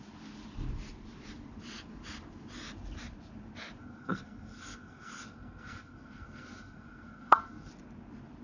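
A one-month-old tiger cub nosing at and pushing under a sheer curtain on carpet. It makes a run of soft, short rustles, about two or three a second, with a low thump about a second in and one sharp click near the end.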